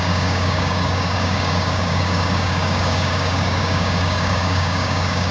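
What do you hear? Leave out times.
New Holland T7 tractor engine running steadily under load, pulling a Schuitemaker Rapide self-loading forage wagon whose pickup is gathering grass.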